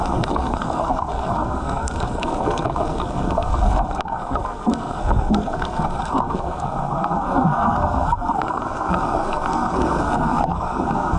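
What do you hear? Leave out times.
Muffled underwater noise picked up by a GoPro inside its waterproof housing: a steady rush of moving water, with a few brief low thuds.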